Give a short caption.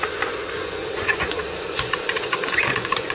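A small hot-air rework gun blowing steadily while an old adhesive film is peeled off a plastic computer case, with irregular crackling and ticking as the sticky layer comes away.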